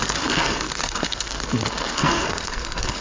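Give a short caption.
Close rustling and crackling: many small clicks and crinkles right at the microphone, like handling of rain-wet clothing or gear.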